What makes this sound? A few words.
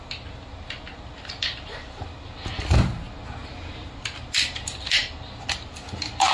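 air launcher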